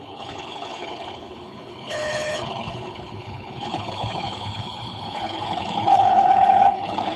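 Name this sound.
model locomotive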